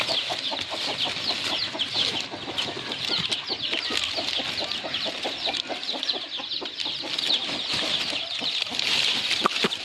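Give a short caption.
Chickens clucking.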